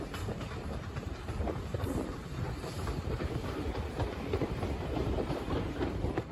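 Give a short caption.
A moving railway carriage's wheels running along the track, a steady loud rumble heard from an open carriage window.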